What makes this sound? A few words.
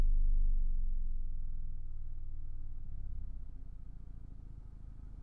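subwoofer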